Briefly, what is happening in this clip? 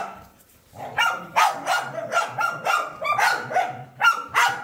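Dogs barking in alarm at a cobra.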